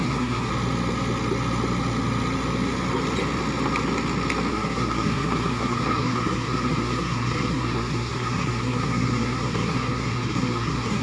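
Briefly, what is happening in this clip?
Sany SY55C mini excavator's diesel engine running steadily as the machine works.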